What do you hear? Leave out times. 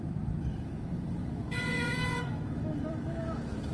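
Busy street traffic: motorcycles and motor rickshaws running past in a steady rumble, with short horn toots a few times, the loudest late on.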